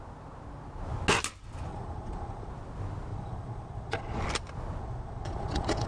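A .22 Beeman RS2 break-barrel spring-piston air rifle firing once, a sharp crack followed a fraction of a second later by a second, weaker crack. A few lighter clicks follow a few seconds later.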